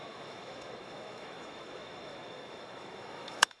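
Steady low background noise of a ballpark crowd, then a single sharp crack of a bat hitting the pitch near the end.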